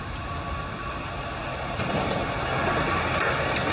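Class 66 diesel freight locomotive and its wagons approaching: a low engine and wheel rumble that grows louder over the last two seconds. A single sharp click comes near the end.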